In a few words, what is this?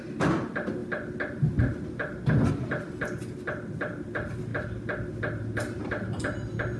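ticking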